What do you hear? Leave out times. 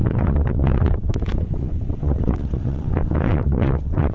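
Wind buffeting the microphone of a camera moving fast down a ski slope: a loud, steady low rumble, broken by many short scraping hisses of snow under the rider.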